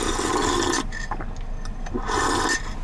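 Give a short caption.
Handling of small objects.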